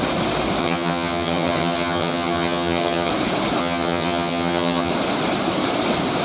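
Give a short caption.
River rapids: a strong current pouring over a low ledge and churning into whitewater, a steady rushing of water.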